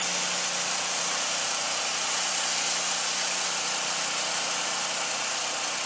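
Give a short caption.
Petrol engine of a Hyundai HYW4000P 4000 psi pressure washer running steadily under load, with the hiss of high-pressure water spraying from a rotary flat-surface cleaner onto paving.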